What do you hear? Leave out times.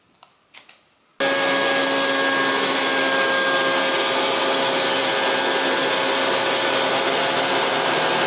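A couple of faint clicks in near silence.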